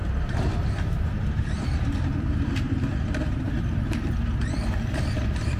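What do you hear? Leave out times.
A steady low rumble of a running vehicle engine.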